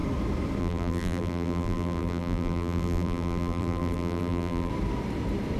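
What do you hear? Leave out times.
Steady cabin noise of a Boeing 737-800 taxiing: its CFM56-7B engines running at low taxi thrust with a steady hum and a thin whine, over a low rumble from the airframe rolling on the taxiway.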